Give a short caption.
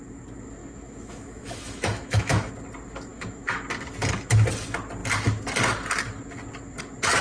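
Irregular small clicks, taps and knocks from small tools and parts being handled on a workbench during cassette-mechanism repair.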